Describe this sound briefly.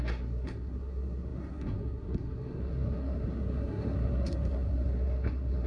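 Kobelco SK160 excavator heard from inside its cab: the diesel engine runs steadily while a hydraulic whine comes and goes as the boom and bucket move. Sharp clanks and knocks sound now and then as the bucket and thumb work the old railroad ties.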